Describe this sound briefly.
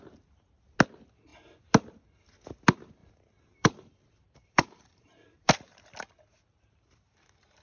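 Fiskars Mini Maul chopping into a wooden log round.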